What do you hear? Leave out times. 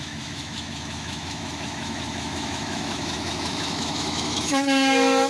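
A diesel locomotive hauling a passenger train runs toward the listener, its engine and wheel noise growing steadily louder.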